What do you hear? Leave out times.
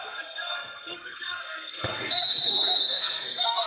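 A wrestler thrown heavily onto the rubber mat in a 4-point Greco-Roman throw.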